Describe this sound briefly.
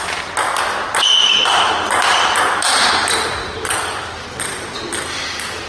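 Table tennis rally: the plastic ball clicks in quick succession off the rubber bats and the table, each hit with a short ring and a hall echo.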